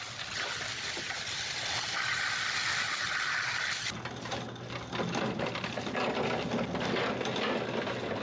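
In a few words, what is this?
mower deck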